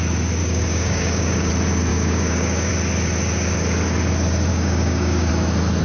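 Large farm tractor's diesel engine running at a steady speed, a constant low drone with no change in pitch.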